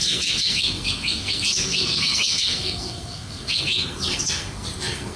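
Hot oil crackling faintly around breaded prawn balls deep-frying, a quick irregular run of small pops with a brief lull about three seconds in.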